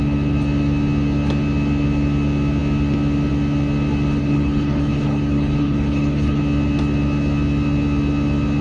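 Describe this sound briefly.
Steady cabin drone of an Airbus A320-family airliner's turbofan engines at climb power just after takeoff, heard from a window seat beside the engine: several steady low hums under a constant rush and a faint high whine.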